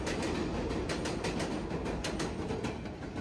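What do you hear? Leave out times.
R188 subway train on the elevated 7 line running by, its wheels clattering rapidly over the rail joints.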